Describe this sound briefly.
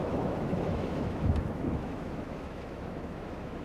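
Thunder in a thundersnow storm.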